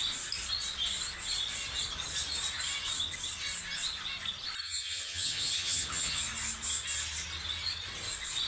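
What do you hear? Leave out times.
Outdoor ambience of small birds chirping over a steady, high buzz of insects.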